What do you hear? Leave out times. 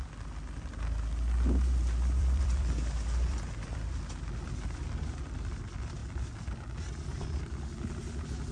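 Open 4x4 jeep driving over a rough lava-gravel track.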